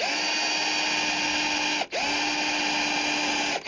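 Cordless drill running at a steady speed, boring holes through a fibreglass front spoiler lip. It runs in two stretches of about two seconds each, with a brief stop between them.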